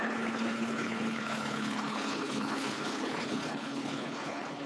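Engines of pre-1935 Grand Prix racing cars running as the cars drive past, a steady engine note that eases off slightly near the end.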